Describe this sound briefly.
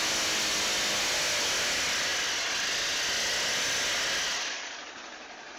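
Motorcycle engine being revved close up, loud, its pitch rising and falling, which the owner puts down to a shim problem.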